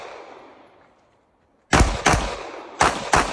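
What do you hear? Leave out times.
Semi-automatic pistol fired as a competitor shoots a stage.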